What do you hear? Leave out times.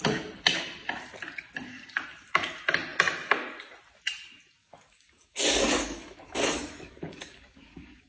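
Noodles being slurped and chewed by two people: wet sucking and smacking sounds in irregular bursts, with several louder slurps.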